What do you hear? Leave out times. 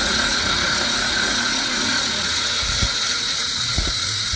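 Power ratchet on a long extension backing out a seat-track bolt: a few clicks and knocks.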